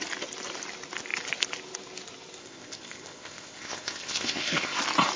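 Hands digging and squeezing through wet mud, making irregular wet squelches and small clicks that come thickest near the end.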